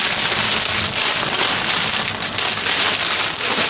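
Clear plastic wrapping on folded clothing packs crinkling and rustling as they are picked up and handled, a continuous, irregular crackle.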